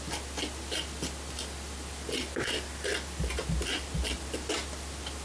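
Small palette knife dabbing and scraping thick paint onto a textured wooden plaque: a string of faint, irregular short taps and scrapes, a little denser in the second half.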